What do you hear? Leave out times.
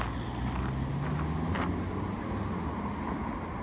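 City street traffic.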